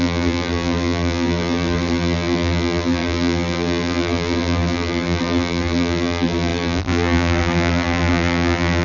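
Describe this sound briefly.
Brule River waterfall: white water roaring steadily, heard close and loud.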